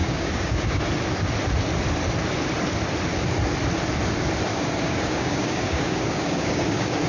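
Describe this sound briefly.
Steady rushing of a small rocky creek flowing.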